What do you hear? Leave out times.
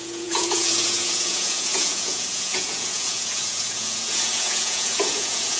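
Turkey burgers and onion slices sizzling on a hot electric indoor grill plate set to sear, a steady hiss. Sharp clicks and taps come now and then.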